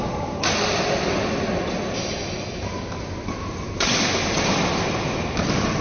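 Badminton rackets striking the shuttlecock during a doubles rally: three sharp hits, about half a second in, past the middle and near the end, each ringing on in the echoing hall.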